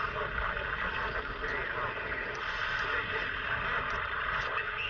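CRT SS9900 CB transceiver on AM receiving the 11-metre band: distant stations' voices talking over one another beneath heavy static hiss, heard through the radio's speaker as it is tuned up the band.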